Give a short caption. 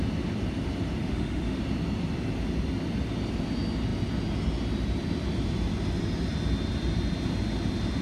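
Boeing 757-200 cabin noise in flight: a steady low rumble of airflow and engines.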